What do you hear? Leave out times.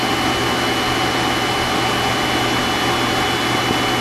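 Steady hiss of room tone with a faint, thin high whine held throughout; no machine is being run.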